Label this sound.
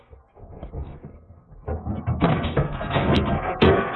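television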